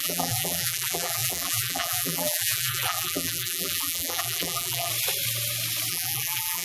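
Chopped vegetables and sauces sizzling steadily in a non-stick frying pan, with a wooden spatula stirring and scraping them against the pan in several short strokes.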